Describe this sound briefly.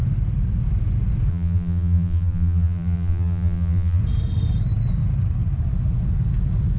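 Steady low rumble of wind and engine noise picked up by a motorbike-mounted action camera riding in dense scooter traffic.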